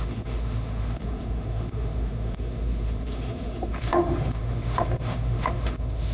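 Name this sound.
insects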